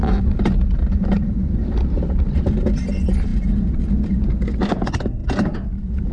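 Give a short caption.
Summer toboggan sled running down its stainless-steel trough track.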